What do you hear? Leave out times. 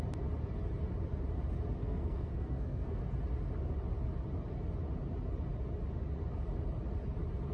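Steady low rumble of a car driving along a highway, heard from inside the cabin: tyre and engine noise with no distinct passing vehicles.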